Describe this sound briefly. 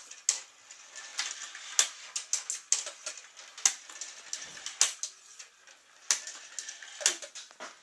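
Balls of a Magnext icoaster ball-run toy clicking and clacking along its tracks. The sharp clicks come irregularly, sometimes several in quick succession, over a faint steady rattle.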